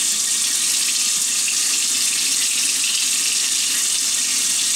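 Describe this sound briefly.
Kitchen faucet running steadily into a sink, the stream splashing over a crab being rinsed clean in gloved hands.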